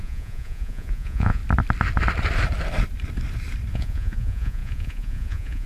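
Dog sled running over a packed snow trail: a steady low rumble of the runners and wind on the microphone, with a short run of clicks and a brief hiss about two seconds in.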